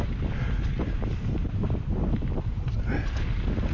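Wind buffeting the microphone on a mountain bike moving fast down a dirt trail, with a steady run of knocks and rattles from the bike and its tyres over the rough ground.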